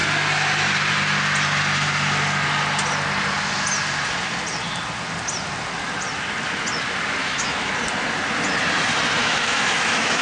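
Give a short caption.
A road vehicle passes close by.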